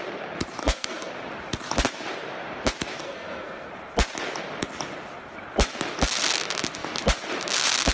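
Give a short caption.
Aerial fireworks bursting: a string of sharp bangs, irregularly spaced.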